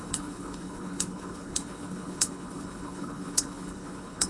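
Retractable micro-USB cable reel clicking through its notches as the cable is drawn out: about seven sharp, irregularly spaced clicks.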